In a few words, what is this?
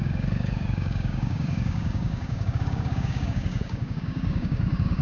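motorcycle engine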